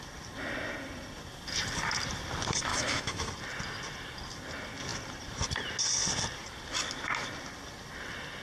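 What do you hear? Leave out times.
Bouvier des Flandres dogs squealing and whining with excitement.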